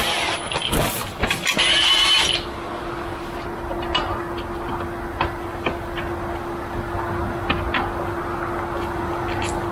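Cordless drill driving screws into a plastic fish finder mount, its motor whining in short runs for about the first two and a half seconds. After that come only a few light clicks of parts being handled, over a steady hum.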